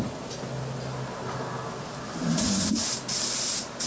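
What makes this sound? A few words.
airbrush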